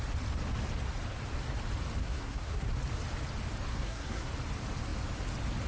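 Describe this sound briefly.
Steady rushing noise of heavy rain and fast-flowing floodwater.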